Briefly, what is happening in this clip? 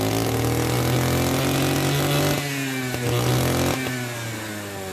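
Kioritz RMB343D brush cutter's single-cylinder two-stroke engine idling.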